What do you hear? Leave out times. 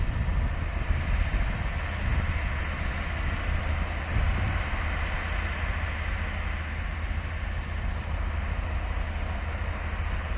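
Taiwan Railway R100-class diesel-electric locomotives running as they pull away into the distance, giving a continuous low rumble with a steady higher whine.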